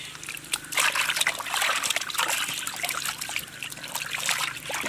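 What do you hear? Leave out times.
Birds chirping over quiet outdoor background.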